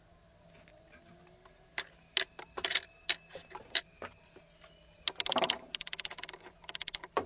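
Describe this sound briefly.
Irregular sharp clicks and knocks, hard and tick-like.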